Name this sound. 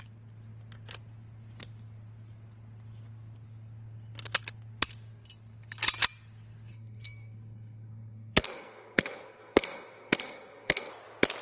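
carbine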